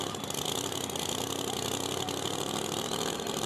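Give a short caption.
Super modified two-wheel-drive pulling truck's engine idling steadily after finishing its pull, the truck stopped in front of the sled.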